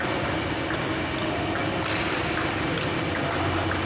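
Scattered light clicks of table tennis balls bouncing, irregularly spaced, over the steady hum of a large hall.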